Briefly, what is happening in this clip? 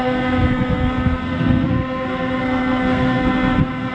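RC plane's motor and propeller running at a steady pitch with wind rushing over the onboard microphone.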